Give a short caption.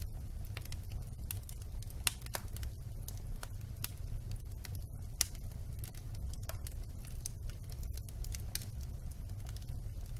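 Wood logs burning in a fireplace, crackling with irregular sharp pops and snaps over a steady low rumble.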